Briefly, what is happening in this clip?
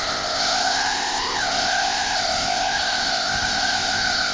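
GEPRC Cinelog 35 FPV drone's motors and propellers, recorded by its onboard RunCam: a loud whine over rushing hiss, its pitch wavering with the throttle.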